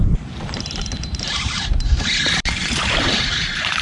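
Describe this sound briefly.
Water sloshing and splashing around a kayak, with a few knocks against the hull.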